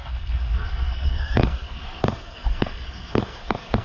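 Fireworks display: six sharp booms of aerial firework shells in quick succession from about one and a half seconds in, over a steady low rumble.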